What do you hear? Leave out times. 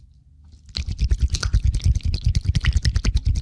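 Dense, rapid clicking and scratching close to the microphone, growing louder.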